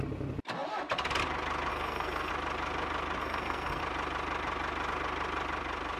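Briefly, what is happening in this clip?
Steady engine running sound for a toy tractor.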